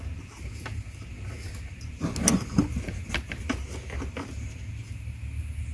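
Handling sounds of a plastic zip tie being threaded around a cable under the dashboard: a short burst of rustling and knocking about two seconds in, then a few light clicks, over a faint low hum.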